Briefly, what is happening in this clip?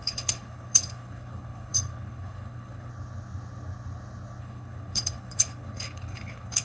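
Metal pieces of a Diamond disentanglement puzzle clicking and clinking against each other as they are turned and fitted together. The clicks are sharp, irregular and spaced by pauses, each with a brief metallic ring.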